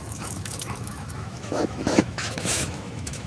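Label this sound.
dog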